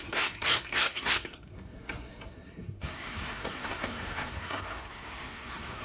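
A stainless steel kitchen sink being scrubbed by hand: quick back-and-forth strokes, about three a second, that stop about a second in. After a short pause comes fainter, steady rubbing.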